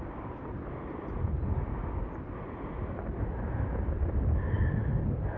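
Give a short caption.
Wind buffeting an outdoor microphone.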